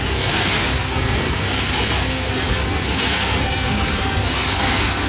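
Water cascading down the steep, curved, textured walls of a large man-made waterfall: a steady rushing that swells and eases every second or so.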